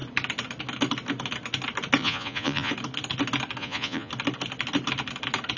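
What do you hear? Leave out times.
Fast, continuous typing on a Heca Tech Piano mechanical keyboard fitted with stock, unlubricated Cherry MX Red linear switches.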